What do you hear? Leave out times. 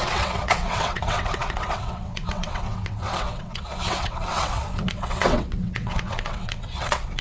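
Small toy remote-control stunt car with electric motors driving and tumbling on a tiled floor: its plastic wheels and body scrape, rattle and click irregularly as it spins and flips over.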